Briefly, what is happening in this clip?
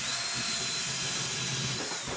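Ryobi cordless drill with a long bit running, worked back and forth through flaky OSB subfloor to hog out the hole.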